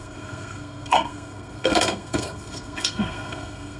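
Small objects handled on a hard workbench: one sharp click about a second in, then a few lighter knocks and rattles.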